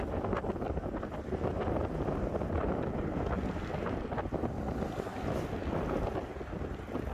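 Strong wind rushing over the microphone of a camera moving at riding speed: a steady, dense rumble with no clear tones.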